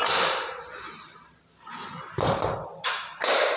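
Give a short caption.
Aluminium-framed glass sliding window being slid back and forth in its track.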